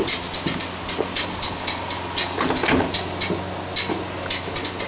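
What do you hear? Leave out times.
Glasses and bowls being set down from a wooden serving tray onto a glass-topped table: many irregular clicks and knocks, a handful of them louder, over a steady low hum.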